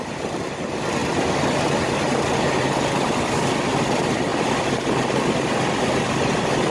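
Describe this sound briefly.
Diesel engine and road noise of a loaded semi-truck, heard from inside the cab as it drives off and turns onto a highway.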